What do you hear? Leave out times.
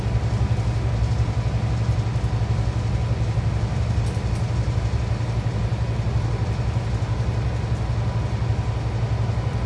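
Scania K360EB4 coach's five-cylinder diesel engine and road noise heard from inside the Irizar i6 cabin while under way: a steady low drone with a faint, steady higher whine.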